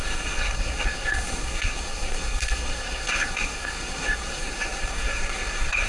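Mountain bike rolling on tarmac, heard through a GoPro: a steady low rumble with scattered sharp clicks and ticks from the bike, and a louder click near the end.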